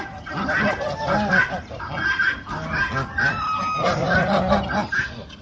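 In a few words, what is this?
peafowl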